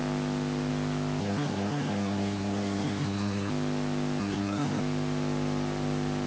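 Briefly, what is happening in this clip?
Steady electrical mains hum: several steady tones over a light hiss, unchanging throughout.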